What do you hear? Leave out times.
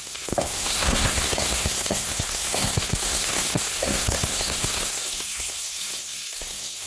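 Sliced onions sizzling and crackling in hot oil in a frying pan.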